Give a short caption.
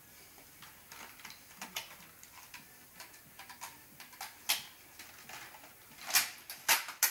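Hard plastic parts of a Dyson DC25 upright vacuum being fitted and snapped together by hand during reassembly: a fast, irregular run of sharp clicks and knocks, some in quick clusters.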